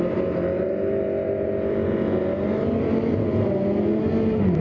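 Datsun 521 drag car's engine, fitted with a new header and carburettors, held at high revs, its pitch sliding down near the end as it comes off the throttle.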